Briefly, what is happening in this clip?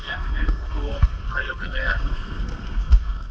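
Wind buffeting the microphone in a gusty low rumble on an open dinghy, with faint voices now and then.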